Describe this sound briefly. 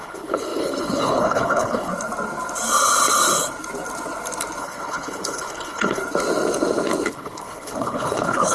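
Scuba diver breathing through a regulator underwater.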